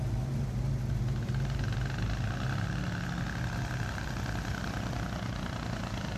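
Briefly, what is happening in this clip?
Classic cars and a pickup truck driving past one after another at low speed, their engines running with a steady low note.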